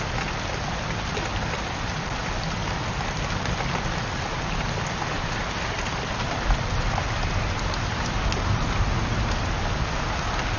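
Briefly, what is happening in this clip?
Heavy rain pattering steadily on window glass.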